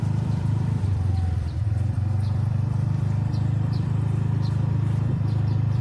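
Motor scooter's small engine running steadily while riding, a loud low hum that eases briefly about a second in and then picks back up.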